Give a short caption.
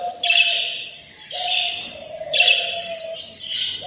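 Budgies chirping, one short call repeated over and over in a steady rhythm.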